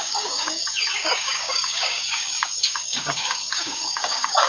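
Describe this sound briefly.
Caged ready-to-lay hens clucking.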